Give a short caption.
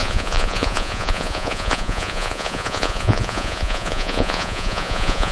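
Steady rain falling.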